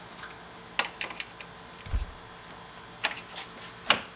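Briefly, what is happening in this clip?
Scattered clicks and knocks of a hand tool working the plastic and metal fasteners around a car's AC condenser.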